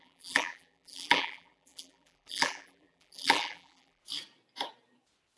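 Kitchen knife chopping vegetables on a cutting board: about eight separate strokes, a little under a second apart and unevenly spaced.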